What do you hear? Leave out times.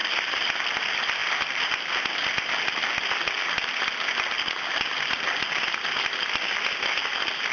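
Theatre audience applauding: many hands clapping in a dense, even patter at a steady level.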